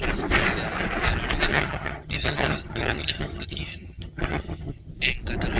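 Wind buffeting the microphone in gusts: a continuous low rumble and rush that rises and falls in loudness.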